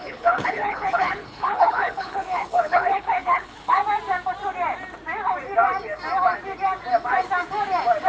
Nan'an, Chongqing, Chiny - Sound commercial on stalls
Sound commercials on stalls neighbouring oneself
Binaural - Olympus LS-100